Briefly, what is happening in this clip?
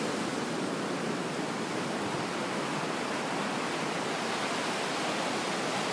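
Steady, even wash of ocean surf.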